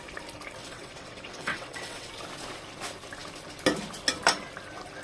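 Chicken curry simmering in a pot with a faint, steady sizzle, while a slotted spatula knocks against the pot a few times, the loudest knocks about four seconds in.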